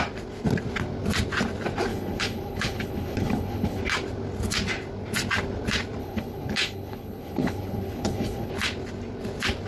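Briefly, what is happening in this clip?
Kitchen knife cutting vegetables on a cutting board.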